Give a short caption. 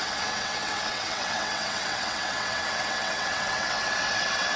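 Handheld hairdryer blowing steadily onto a stainless steel sheet, a rushing air noise over a high motor whine.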